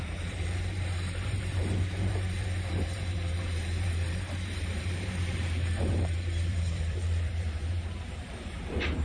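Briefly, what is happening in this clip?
Heavy Hyundai dump truck's diesel engine running with a steady low drone while it raises its tipper bed and dumps a load of sand, with a few short knocks.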